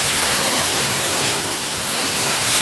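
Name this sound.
stream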